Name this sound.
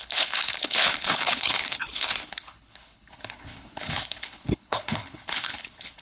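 card pack wrapper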